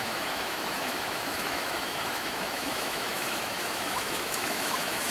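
Steady, even rushing noise like running water, with a faint high steady whine above it and a few faint ticks.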